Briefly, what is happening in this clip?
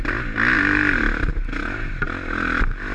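2020 KTM 350 XC-F's single-cylinder four-stroke engine revving up and falling off again and again as the bike is ridden hard through the gears on a dirt trail. Knocks and clatter from the bike over the rough ground run under the engine.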